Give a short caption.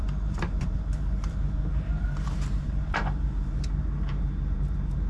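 Irregular small clicks and taps of hand tools and small laptop parts being handled, over a steady low hum.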